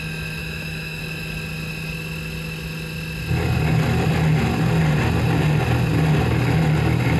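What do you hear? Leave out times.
CNC1310 desktop router's spindle running with a steady hum and high whine.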